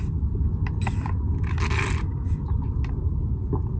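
Sipping juice through the straw of a Capri Sun pouch: three short slurps with the foil pouch crinkling and a few small clicks, over a steady low rumble.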